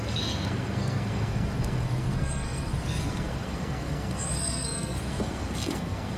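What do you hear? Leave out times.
Steady low engine rumble of a motor vehicle running nearby.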